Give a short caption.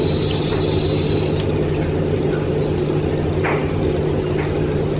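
Steady low hum of aquarium equipment running, such as a filter or air pump.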